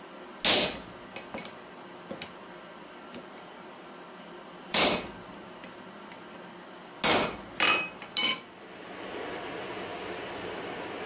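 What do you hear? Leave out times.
Heavy hammer blows on a hot punch, driving it into a red-hot steel bar on the anvil. The blows are sharp and metallic, each with a short ring, and come singly and in quick twos and threes with pauses between.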